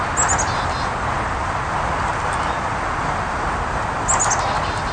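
A small songbird calling twice, about four seconds apart: each time a quick run of high, thin notes followed by a few lower ones, over a steady background hiss.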